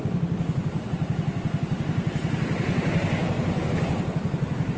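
Honda Scoopy's single-cylinder fuel-injected scooter engine idling through a newly fitted SKR aftermarket exhaust, a steady soft low exhaust pulse. The idle is set a little high.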